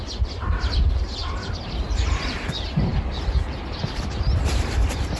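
Small birds chirping repeatedly, with a few lower, curving calls in the first half, over an uneven low rumble.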